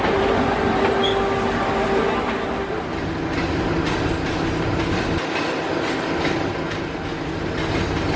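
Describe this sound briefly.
WCAM3 electric locomotive moving off with its train: wheels rumbling and clacking over the rails under a steady electric whine from its DC blowers.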